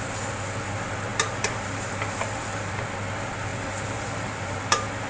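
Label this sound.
frying garlic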